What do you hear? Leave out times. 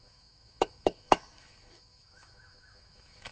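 A knife blade chopping into the bark of an agarwood (Aquilaria) tree, cutting it away around an inoculation hole.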